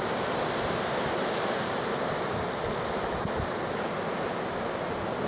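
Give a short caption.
Ocean surf breaking steadily on the beach as a hurricane swell builds, with wind on the microphone.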